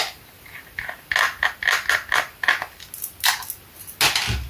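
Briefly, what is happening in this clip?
Small screwdriver turning screws out of a plastic instrument case: a run of faint, short clicks and scrapes, with a few soft knocks as the parts are handled and set down.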